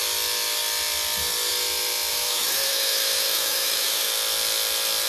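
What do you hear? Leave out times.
Corded electric dog grooming clippers with a #10 blade running steadily as they shave a Shih-Tzu's face and head. The motor hum shifts slightly in pitch now and then.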